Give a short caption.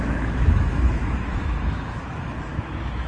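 Car driving past on a wet road, the noise of its tyres and engine fading away steadily as it leaves.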